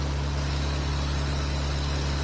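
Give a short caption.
A large engine running steadily at a constant speed, a deep unchanging drone.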